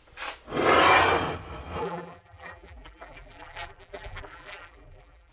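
Handling noise from a hand-held camera being moved about: one loud rasping rub about a second in, then several shorter, fainter rubs and scuffs that die away near the end.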